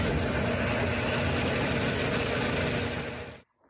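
Countertop blender motor running on a batch of cheese-bread batter, starting abruptly and cutting off suddenly about three and a half seconds in.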